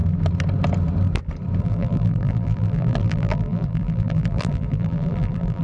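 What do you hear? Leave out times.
Wind rushing over a bicycle-mounted camera while riding at speed, a steady low rumble with irregular sharp knocks from the tyres hitting cracks in the road.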